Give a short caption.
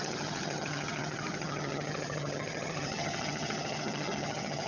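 Robinson R66 helicopter running on the ground at close range ahead of lift-off: a rapid, steady chop of the main rotor over a steady high whine from its Rolls-Royce RR300 turbine.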